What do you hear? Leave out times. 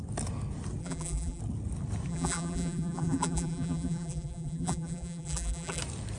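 Close handling noise of a plastic water pipe being worked by hand: scattered scrapes, knocks and clothing rustle, over a steady low hum.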